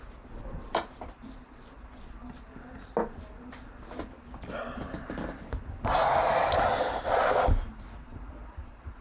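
Two short wooden clicks, about two seconds apart, from a chess app playing pieces onto the board. Near the end comes a rush of noise lasting about a second and a half.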